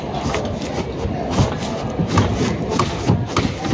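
An office workstation partition panel being worked loose from its frame by hand: rubbing and scraping with a run of knocks and sharp clicks, more of them in the second half.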